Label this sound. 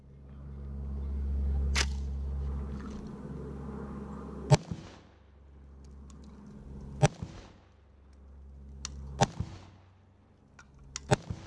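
rifle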